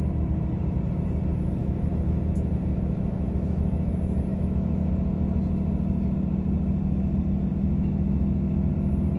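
Steady low drone of a bus engine and tyres at motorway speed, heard from inside the vehicle.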